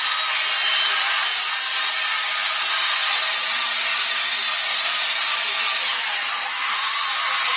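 Small electric gear motors of a radio-controlled toy cable backhoe whining as it swings its boom and moves the bucket over a dump truck, with high whines that shift in pitch as the motors speed up and slow down.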